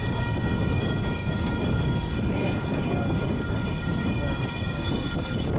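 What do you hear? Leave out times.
Freight train passing close by with a steady heavy rumble, and several steady high-pitched tones ringing over it throughout.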